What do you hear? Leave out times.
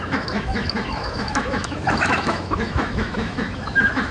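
Chickens clucking and calling.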